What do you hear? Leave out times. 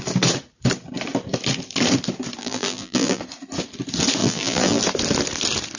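Clear plastic shrink wrap crinkling and tearing in irregular crackles as it is peeled off a metal tin lunch box.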